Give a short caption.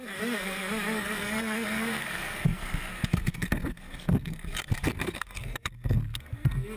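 Dirt bike engines revving in a run of short clips, the pitch rising and falling with the throttle.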